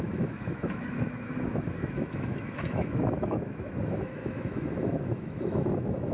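Heavy construction machinery's diesel engine running steadily, with wind buffeting the microphone.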